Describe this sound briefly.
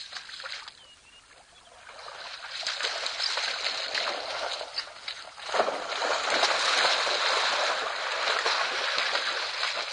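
Water splashing and sloshing as African wild dogs and an impala swim and wade through a waterhole. It comes in uneven surges.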